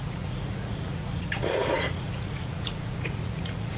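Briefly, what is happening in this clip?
Eating sounds from a bowl held at the mouth: two short noisy bursts of spooning and slurping half-cooked rice.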